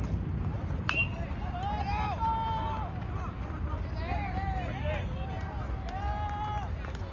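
A metal baseball bat strikes the ball with a single sharp ping about a second in, followed by spectators shouting and cheering as the hit is run out.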